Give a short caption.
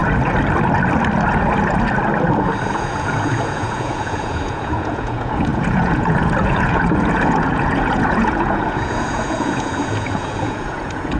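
Scuba diver breathing through a regulator underwater.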